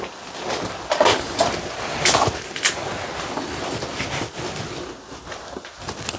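Footsteps with a few sharp knocks, the loudest about a second in.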